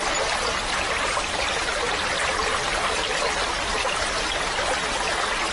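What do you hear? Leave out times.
River water rushing steadily, an even hiss flecked with many small splashing ticks.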